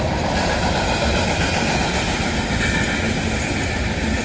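A train running past, a steady loud rumble of wheels on rails with a few faint squeals over it.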